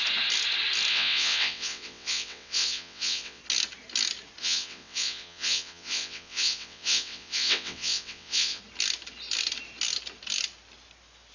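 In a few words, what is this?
ratchet wrench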